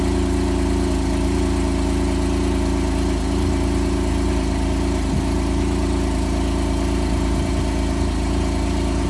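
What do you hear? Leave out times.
Porsche 911 Carrera 4S (991.1) 3.8-litre naturally aspirated flat-six running on its standard non-sport exhaust, holding a loud, steady cold-start fast idle.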